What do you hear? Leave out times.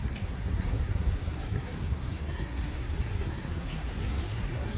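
European starlings giving scattered short chirps and whistles, over a steady low rumble.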